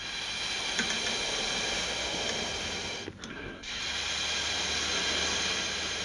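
Breath blown hard through a drinking straw onto wet fluid acrylic paint: a steady, breathy hiss in two long blows of about three seconds each, with a brief pause just after halfway.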